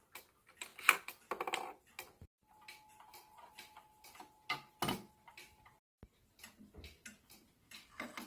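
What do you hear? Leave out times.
Wall clocks ticking and clicking, one after another, with extra clicks from the movements as the minute hands are pushed toward the hour.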